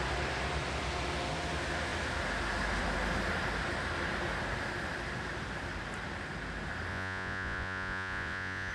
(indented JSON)
{
  "title": "Nauener Platz, Wedding, Berlin, Deutschland - 2013-01-03 Nauener Platz, Berlin - Bench 1 Ocean surf",
  "date": "2013-01-03 15:03:00",
  "description": "Nauener Platz in Berlin was recently remodeled and reconstructed by urban planners and acousticians in order to improve its ambiance – with special regard to its sonic properties. One of the outcomes of this project are several “ear benches” with integrated speakers to listen to ocean surf or birdsong.",
  "latitude": "52.55",
  "longitude": "13.37",
  "altitude": "41",
  "timezone": "Europe/Berlin"
}